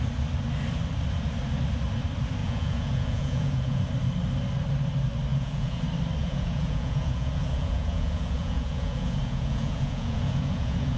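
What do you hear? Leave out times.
Steady low drone of a passenger ferry's engines and machinery, heard on board at a constant level.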